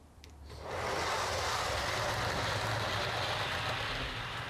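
Model railway Mark 3 coaches rolling along the track and through a diamond crossing, a steady rolling noise that swells about a second in and slowly fades as they pass. They run through smoothly.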